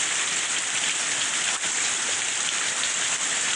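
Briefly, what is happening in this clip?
Steady rain falling, an even, unbroken hiss of drops landing on surfaces.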